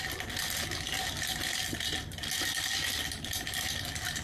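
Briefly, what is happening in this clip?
A long spoon stirring ice in a tall glass.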